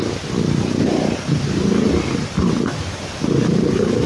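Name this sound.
cat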